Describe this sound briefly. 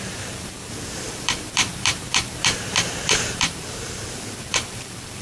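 Sharp clicks of computer keys or buttons being pressed over a faint room hush.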